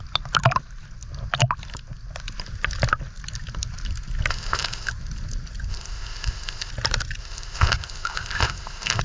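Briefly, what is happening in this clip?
Water sloshing and gurgling around a snorkeler's camera, heard underwater: a steady low rumble with many scattered sharp clicks and pops.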